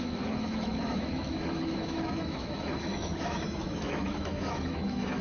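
Automatic AB epoxy putty extruding and pillow-packing machine running at speed: a steady mechanical whirring and clatter with a thin high whine and a few faint ticks.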